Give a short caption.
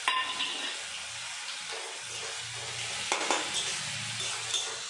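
Onions and ginger-garlic paste frying in oil in a kadai, sizzling steadily.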